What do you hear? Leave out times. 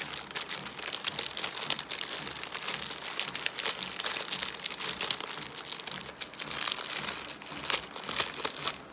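Plastic food packaging crinkling as it is handled, in uneven crackles that grow louder and softer.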